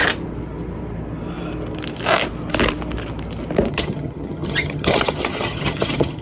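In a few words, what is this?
plastic wrap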